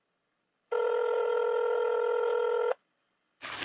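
A telephone ringing once: one steady two-second ring, the signal of an incoming call. It is followed near the end by a short, sharp burst of noise.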